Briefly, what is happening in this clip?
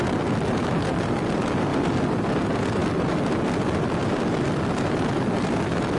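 Cruiser motorcycle ridden at steady road speed: the engine running and wind rushing over the microphone make a loud, even noise with no change in pitch.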